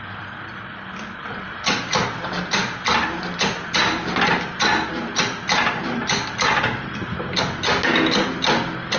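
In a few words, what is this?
bearing press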